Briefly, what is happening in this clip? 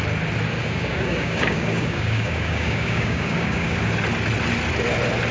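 Side-by-side ATV engine running steadily at cruising speed on a gravel road, with a couple of brief knocks.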